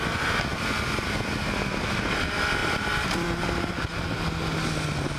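Motorcycle engine running under way, heard through heavy wind noise on the microphone. About three seconds in, the engine note drops and then keeps sinking slowly as the bike slows.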